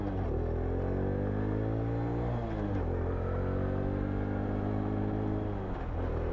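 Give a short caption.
The single-cylinder 125cc engine of an X-Pro Vader (a Honda Grom clone) motorcycle revving under hard acceleration. Its pitch climbs and drops back several times as it is shifted up through the gears.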